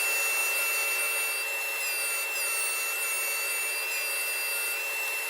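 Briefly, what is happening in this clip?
Router table's router spinning a bearing-guided chamfer bit with a steady high whine, its pitch dipping several times as the bit takes cuts along the edge of a round wooden tabletop to shape a bevel.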